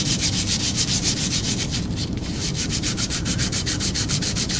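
Hand-sanding a small piece of metal with 400-grit sandpaper: quick, even back-and-forth scratching strokes, several a second, in a steady rhythm.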